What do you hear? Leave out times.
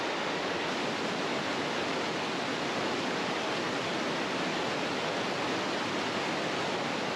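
Shallow river rapids rushing over boulders: a loud, steady rush of white water.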